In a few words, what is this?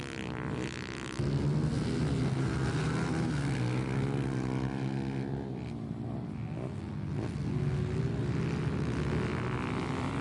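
dirt bike engine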